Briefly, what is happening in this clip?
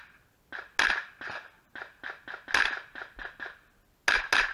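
Pistol-calibre carbine firing single shots.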